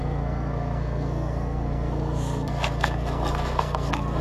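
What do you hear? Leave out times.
Electrofishing boat's motor running steadily with a low, even hum.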